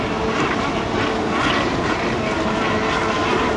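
Racing jet skis running at high revs out on the water: a steady engine drone over a dense rushing noise.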